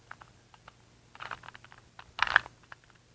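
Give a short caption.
A 2x2x2 Rubik's cube being turned by hand: its plastic layers click as they rotate, in four short bursts of quick clicks with pauses between.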